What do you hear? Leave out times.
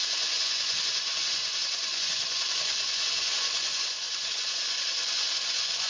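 Hycon handheld hydraulic core drill with a large-diameter diamond core bit cutting into a concrete block: a steady, hissing grind, with the petrol hydraulic power pack's engine running under it.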